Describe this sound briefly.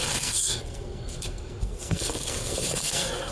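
Plastic shrink wrap being cut with scissors and pulled off a cardboard box lid, crinkling.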